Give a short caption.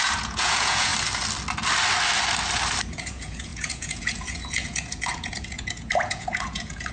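Hands tossing a dry snack mix of pretzel sticks, Cheerios, Chex cereal and cashews in a metal baking pan.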